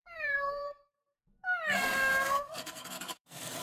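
A cat meowing twice, each call sliding down in pitch, the second one longer. The calls are followed by a harsh, raspy noise in two short bursts.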